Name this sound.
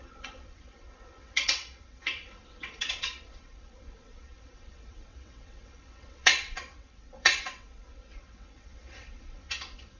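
torque wrench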